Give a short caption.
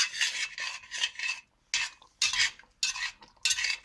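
Stirring meat in a thickening sauce in a stainless steel saucepan.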